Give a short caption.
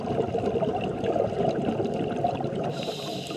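Underwater scuba breathing through a regulator.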